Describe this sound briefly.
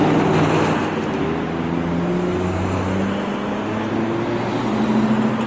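City street traffic: vehicle engines running steadily.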